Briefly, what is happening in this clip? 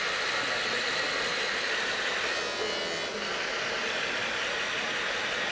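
A radio-controlled scale model vehicle's small motor and gears whirring steadily as it drives, heard close up through its on-board camera, over the general noise of a busy hall.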